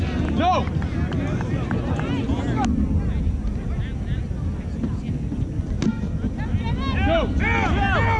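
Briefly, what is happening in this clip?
Shouted calls from kickball players across an open field over a steady low rumble of wind on the microphone.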